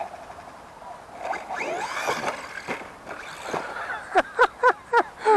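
Brushless electric motor of a JLB Racing Cheetah RC monster truck whining, rising and falling in pitch as it speeds up and slows, about a second in. In the last second and a half it is drowned out by a loud run of short calls, each falling in pitch, about four a second.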